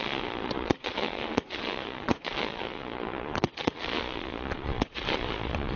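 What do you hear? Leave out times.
Fireworks display.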